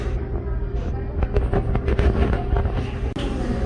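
Coffee-shop room noise: a steady low hum with scattered light clicks and knocks, and indistinct voices in the background.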